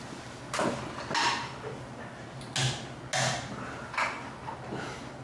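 About five sharp, irregular clicks and knocks of small metal parts being handled: an old round power plug and its cable worked by hand.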